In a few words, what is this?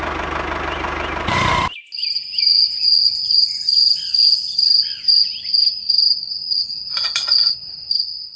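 engine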